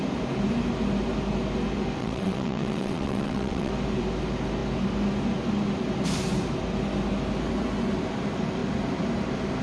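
Steady low machine hum from equipment running in the room, with a brief soft hiss about five and a half seconds in.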